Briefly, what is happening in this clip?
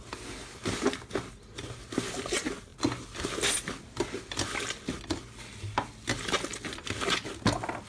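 Hands squeezing and kneading a thick, grainy slime, a dense run of crackles and squelches.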